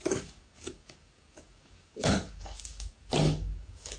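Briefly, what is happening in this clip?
Fluffy foam slime being stretched, squeezed and pressed by hand, giving a run of irregular short crackling and tearing sounds with a couple of short pauses.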